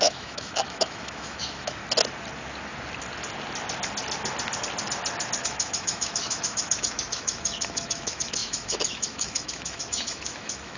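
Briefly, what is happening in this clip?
A golden retriever–cocker spaniel cross licking whipped cream out of a paper cup, her muzzle inside it: a few sharp clicks early on.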